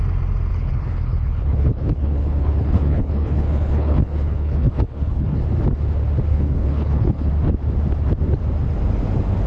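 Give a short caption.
A motor vehicle's engine running steadily with a low drone.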